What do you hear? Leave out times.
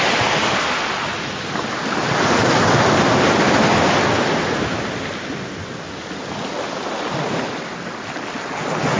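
Ocean waves breaking one after another. Each wash of surf swells and fades, about eight surges in all.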